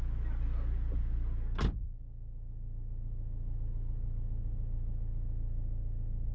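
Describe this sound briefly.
Opel Zafira 2.0 DTI four-cylinder turbodiesel idling steadily, heard from inside the cabin.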